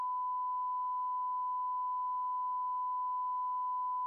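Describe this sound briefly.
The standard 1 kHz line-up test tone of a broadcast tape's bars-and-tone leader: a single steady beep at one fixed pitch, unbroken and unchanging in level.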